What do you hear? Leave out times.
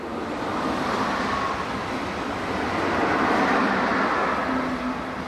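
A vehicle passing by.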